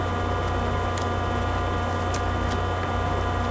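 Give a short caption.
Steady electrical hum of several tones, with a few faint soft ticks from trading cards being handled and flipped through.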